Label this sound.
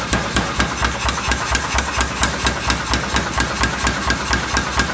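power hammer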